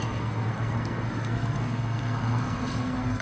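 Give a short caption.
A ladle knocking and scraping against a white stone-coated wok while saucy wontons and shrimp are stirred and served out.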